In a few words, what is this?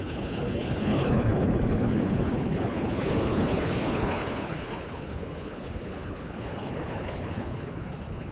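ocean waves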